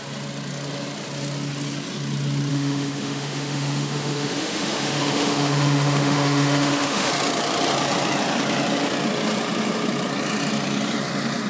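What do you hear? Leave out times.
Exmark Metro 48 walk-behind commercial mower's engine running steadily under load while cutting grass.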